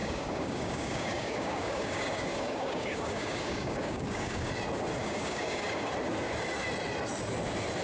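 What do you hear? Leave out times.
Intermodal freight train of trailer-carrying flatcars passing close by at speed: a steady loud rumble and rush of steel wheels on rail, with continual clickety-clack of the wheels over rail joints.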